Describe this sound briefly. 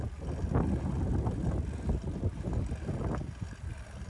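Wind buffeting the microphone, with tyre rumble, from a bicycle riding on a paved road.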